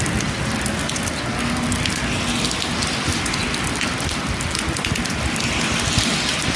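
Light rain falling on wet asphalt: a faint, steady hiss with scattered ticks of individual drops.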